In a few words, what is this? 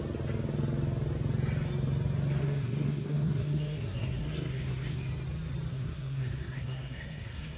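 engine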